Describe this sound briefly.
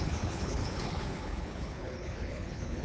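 City street ambience: a steady low rumble of the surroundings.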